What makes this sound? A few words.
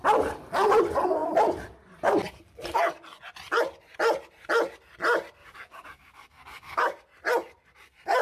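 dog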